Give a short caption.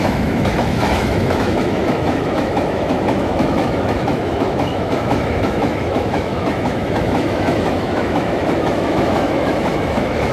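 Freight train hauled by an electric locomotive passing close by.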